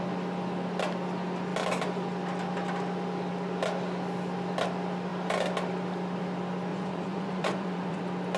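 Steady electrical hum with a fainter, higher steady tone above it, broken by about eight short, sharp clicks at uneven intervals.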